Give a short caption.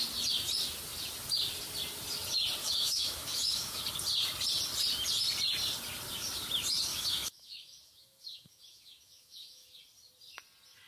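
Birds chirping over and over, with a steady rushing noise beneath.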